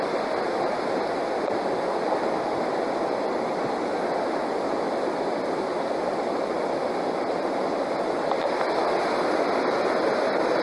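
Steady rushing of river water, with a single light knock about one and a half seconds in.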